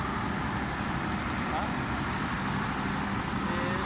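An engine running steadily: a constant low rumble with an even hum.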